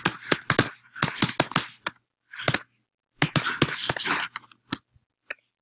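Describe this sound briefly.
Typing on a computer keyboard.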